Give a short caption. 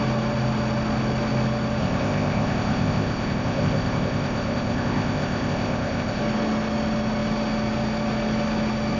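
Fire engine diesel engines running steadily to drive their water pumps, a constant hum with a faint high whine on top.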